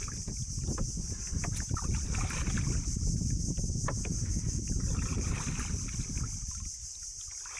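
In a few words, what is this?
wind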